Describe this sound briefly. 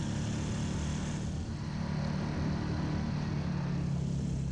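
Small boat's outboard motor running under way.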